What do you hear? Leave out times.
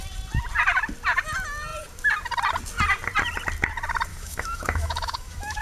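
Flock of domestic turkeys gobbling, many short calls one after another and overlapping.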